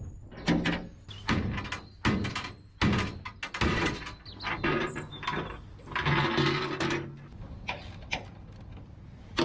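Repeated metal clunks and knocks from steel hatch covers and fittings being handled on a steel barge deck, about one a second at first, with a scraping, ringing rasp a little past halfway as a hatch lid is swung up.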